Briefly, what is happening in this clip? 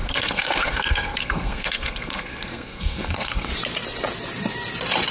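Clam shells clinking against each other and a metal ladle scraping in a pot as cooked clams in coconut milk are scooped out, in scattered irregular clatters.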